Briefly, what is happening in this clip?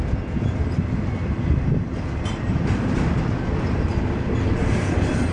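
Double-stack container well cars rolling past close by. Steel wheels rumble steadily on the rail, with a run of clicks as the trucks cross rail joints.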